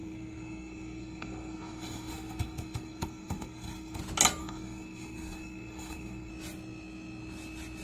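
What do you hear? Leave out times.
Toothbrush scrubbing the refrigerator's coils: irregular scratches and clicks of bristles and plastic against the metal.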